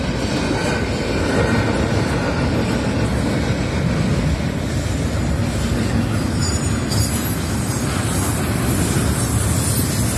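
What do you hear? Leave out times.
Double-stack intermodal container cars of a freight train rolling past at track side: a steady rumble of steel wheels on the rails.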